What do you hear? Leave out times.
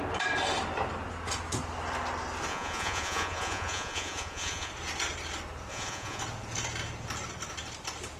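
Steel engine hoist being levered round under a heavy machine with a pipe cheater bar: repeated metallic clanks, clicks and rattles.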